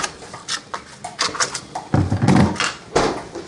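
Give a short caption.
Kitchen handling sounds as margarine is fetched and spooned into a metal cake tin: scattered clicks and knocks of a spoon and containers.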